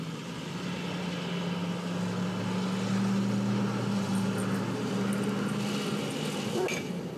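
UPS delivery van's engine running as the van passes, growing louder to a peak about halfway through, then fading away. A single sharp click near the end.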